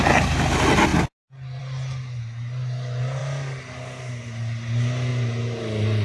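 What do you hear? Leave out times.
Land Rover Freelander's engine running as it drives toward the listener.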